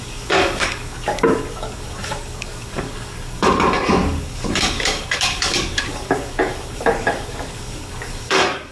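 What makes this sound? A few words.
drill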